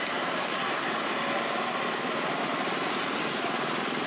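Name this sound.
background noise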